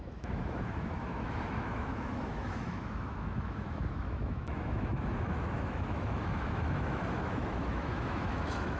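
City street ambience: a steady wash of road traffic noise, which shifts abruptly three times as the recording changes.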